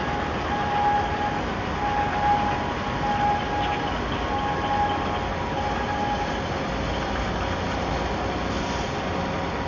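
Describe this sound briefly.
Large container ship running past close by: a steady low rumble under an even wash of noise.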